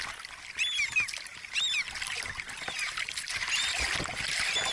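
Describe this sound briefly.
Plastic oars rowing a small boat across open water.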